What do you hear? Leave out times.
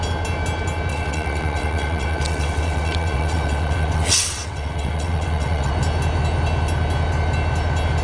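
EMD SD40-2 diesel-electric locomotive, with a turbocharged 16-cylinder 645 engine, rumbling steadily at low throttle as it creeps closer, growing louder.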